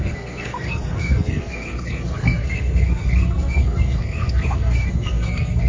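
Aquarium filtration running: a steady trickle and patter of falling water with many small irregular splashes over a low pump hum.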